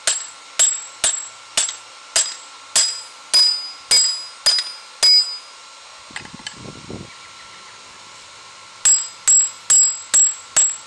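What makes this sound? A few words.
hammer on anvil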